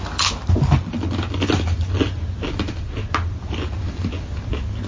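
Biting into and chewing a soft, moist rice cracker (shittori senbei): one sharp bite about half a second in, then faint, scattered chewing sounds.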